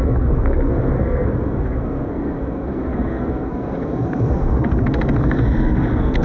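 Dense, low rumbling noise with scattered crackles and clicks, dipping a little in the middle and growing louder again about four and a half seconds in.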